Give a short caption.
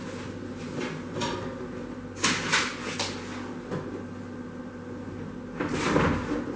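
Steady low hum of workshop machinery.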